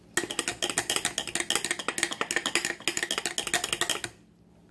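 A metal wire utensil working through mashed sweet potatoes in a ceramic casserole dish, clicking and scraping rapidly against the dish as the mixture is mashed and stirred; the clicking stops about four seconds in.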